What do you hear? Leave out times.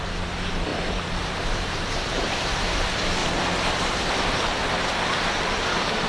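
Sea Vee-Z center-console boat running at speed on quad Mercury 400 outboards: a steady low engine drone under the rushing hiss of the hull cutting through waves and throwing spray.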